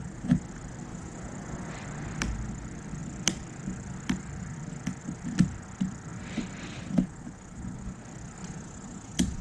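A small hand tool picking and scraping bark off a Shimpaku juniper trunk: scattered, irregular sharp clicks and small snaps of bark, about ten in all, with a brief soft scrape a little after the middle.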